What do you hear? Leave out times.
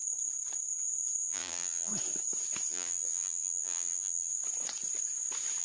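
Steady, shrill chorus of insects droning on one high pitch without a break, the loudest sound throughout.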